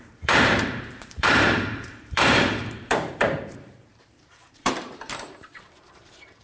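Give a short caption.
Hammer blows on a steel steering knuckle.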